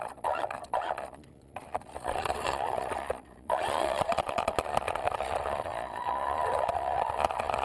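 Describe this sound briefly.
RC car's drive motor and gears whining, with the tyres rolling over gritty asphalt, heard from a camera riding on the car. The whine rises and falls a little in pitch.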